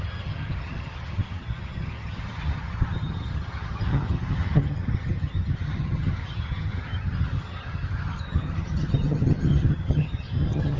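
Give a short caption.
Outdoor ambience.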